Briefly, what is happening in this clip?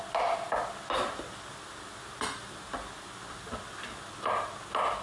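Kitchen knife chopping canned whole peeled tomatoes on a cutting board. Sharp knocks come in irregular runs of a few quick strokes, with short pauses between.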